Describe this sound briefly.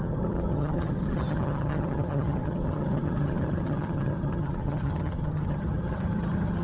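Motorcycle engine running at a steady speed with road and wind noise, heard from the moving bike.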